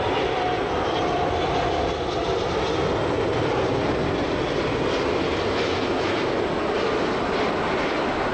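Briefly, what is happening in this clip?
Jet engines of an Airbus A380-861, its four Engine Alliance GP7270 turbofans, at approach power as the airliner passes low on final approach to land: a steady jet roar.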